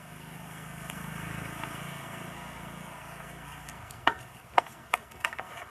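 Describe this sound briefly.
Hard plastic parts of a stand fan's rotary speed switch and its housing being handled: irregular clicks, taps and knocks.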